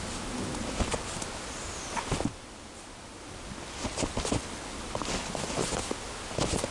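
Shar Pei digging and burrowing its head into deep snow: irregular crunches and scuffs of paws and snout in the snow, with a quieter stretch about two and a half seconds in.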